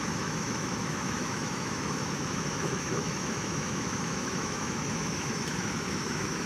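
Steady rushing of water from a rain-swollen creek or spillway, an even unbroken noise, with a thin steady high-pitched tone over it.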